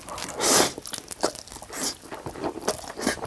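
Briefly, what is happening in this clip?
Close-miked eating of Chapagetti instant black-bean noodles with fried eggs: steady chewing full of small, irregular wet clicks.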